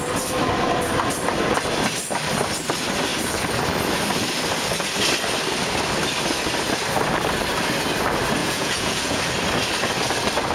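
Freight wagons of a train rolling directly overhead, heard from between the rails: a loud, steady rumble of steel wheels on the rails, with occasional sharp clacks.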